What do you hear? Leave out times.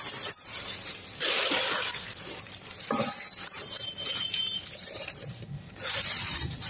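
Dry flattened rice flakes (cốm dẹp) rustling and crackling in a stainless steel bowl as gloved hands scoop and mix them, in intermittent bursts, with a few light clinks against the bowl.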